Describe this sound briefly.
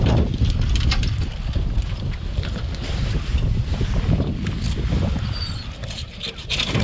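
Handling noise from a tangled nylon gill net being pulled and cut away from a fish in an aluminium boat: rustling with scattered knocks. Wind rumbles on the microphone throughout, and a few brief low-voiced mutterings come in.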